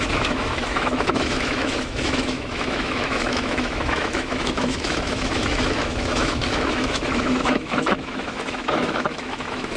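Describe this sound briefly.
Pivot Trail 429 mountain bike ridden down a trail: wind on the microphone and tyres rumbling over dirt, with many knocks and rattles as the bike takes hits, and a steady hum running under it.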